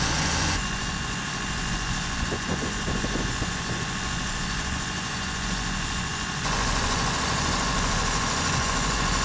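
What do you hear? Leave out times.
Steady low machine hum like an idling engine.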